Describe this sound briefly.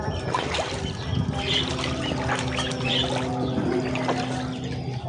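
Water splashing and trickling in a muddy puddle as a duck bathes in it.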